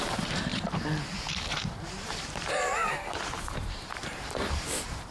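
Footsteps and shuffling on dry, bark-strewn dirt, with rustling as a disc golf bag is handled. A short vocal sound comes about halfway through.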